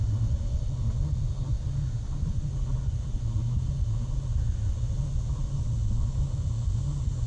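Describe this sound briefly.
Wind buffeting the camera's microphone: a steady low rumble.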